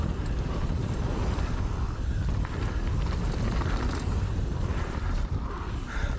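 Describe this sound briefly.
Mountain bike descending a rough bike-park trail at speed. Wind roars steadily on the microphone, and the bike rattles and knocks irregularly as it runs over roots and rocks.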